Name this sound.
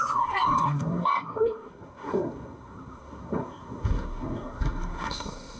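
dog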